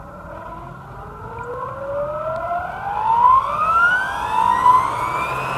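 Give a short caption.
Radio-controlled helicopter spooling up: a whine of several tones that rises steadily in pitch and grows louder.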